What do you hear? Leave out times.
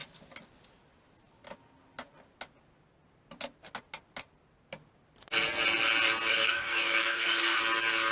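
Scattered light clicks and taps of handling.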